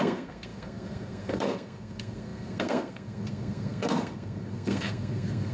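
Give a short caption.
A wooden war club made from an axe handle smashing into the side of a wooden chair: six hard blows, the first two close together.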